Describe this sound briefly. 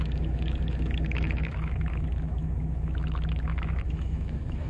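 A fishing boat's engine running with a steady low hum, with light handling clicks over it.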